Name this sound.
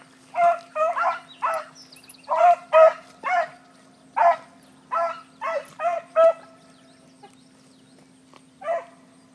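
dog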